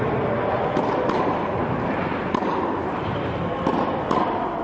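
Tennis rally: about five sharp pops of racket strokes and ball bounces, two of them close together twice, over a steady background hiss.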